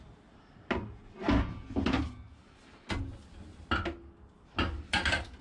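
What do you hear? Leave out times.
A hand handling the cover on a small travel-trailer kitchen counter: about a dozen separate hard knocks and clunks, some with a short ring.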